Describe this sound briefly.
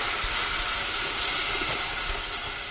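Chicken broth pouring from a carton into a hot stainless saucepan of sautéed onion, shiitake mushrooms and bok choy, sizzling. The hiss slowly dies down as more broth goes in.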